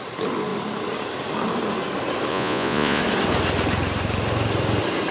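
Double-stack container freight train rolling past, with the steady noise of its wheels on the rails. It grows louder about two and a half seconds in, with a deep rumble for a couple of seconds.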